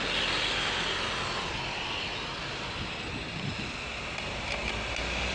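Steady traffic and road noise heard from a moving bicycle, with three sharp clicks in quick succession near the end.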